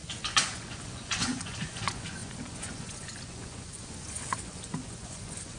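Scattered soft crackles and clicks of dry leaf litter and twigs as long-tailed macaques shift about and eat, over a steady faint hiss.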